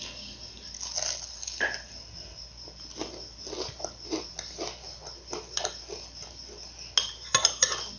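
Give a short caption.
A metal spoon scraping and clinking on a plate during eating, with chewing of crunchy fried chicken.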